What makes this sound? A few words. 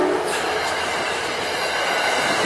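train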